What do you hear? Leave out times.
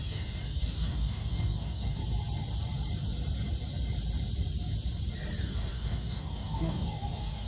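Steady high-pitched insect chorus over a low, even background rumble, with a few faint rising and falling tones underneath.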